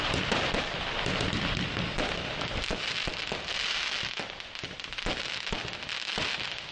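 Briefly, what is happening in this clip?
Fireworks display.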